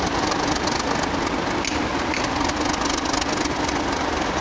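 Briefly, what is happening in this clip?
Class 37 diesel locomotives with English Electric engines running at a stabling point.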